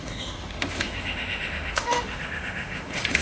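Birds chattering in two rapid, evenly pulsed trills, with a few sharp clicks between them. Right at the end comes a sulphur-crested cockatoo's wingbeats as it flaps in close.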